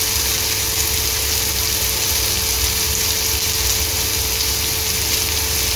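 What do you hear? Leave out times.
Sliced bitter gourd with tomato and onion sizzling steadily in a pan, as the water released by the gourd cooks off.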